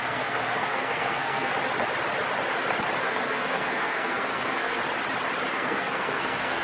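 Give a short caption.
Electric floor fan running close by, a steady rushing hiss of moving air.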